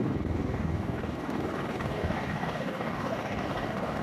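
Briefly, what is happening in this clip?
CMV-22B Osprey tiltrotor running on deck with its proprotors turning: a loud, steady rotor and turboshaft noise with a thin high whine.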